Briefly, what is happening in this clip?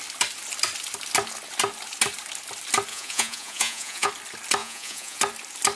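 Machete chopping and splitting bamboo.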